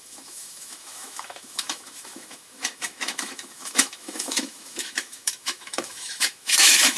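Packaging being handled and unwrapped from a cardboard box: paper and plastic wrapping rustling and crackling in short irregular bursts, loudest about six and a half seconds in as a wrapped metal pot is pulled free.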